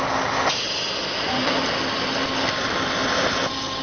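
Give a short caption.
Electric welding arc hissing steadily while a steel handle rod is welded onto a stacked Damascus billet.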